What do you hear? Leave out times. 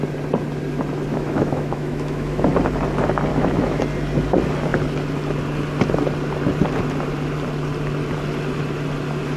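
Jeep Wrangler Unlimited Rubicon's engine running steadily at a slow crawl while its tyres grind over loose rock and gravel.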